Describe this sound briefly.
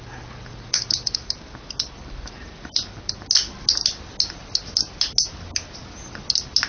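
Aluminum can stove's wick burning in melted petroleum jelly, giving off irregular sharp crackles and ticks.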